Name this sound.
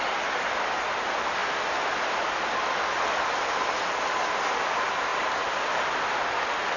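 street traffic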